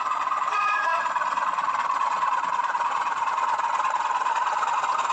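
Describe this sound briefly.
Class 20 diesel engine sound played by a Hornby HM7000 DCC sound decoder through a model locomotive's small speaker, running steadily as the model moves.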